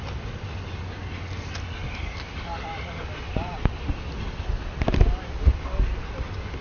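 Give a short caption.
LNER A4 class 4-6-2 steam locomotive No. 60009 drawing its train slowly in: a steady low rumble.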